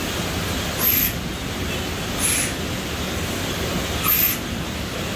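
Automatic apple tray-packing machine running steadily, its roller conveyor carrying apples, with a short sharp hiss of air from its pneumatic suction heads three times, every second and a half or so.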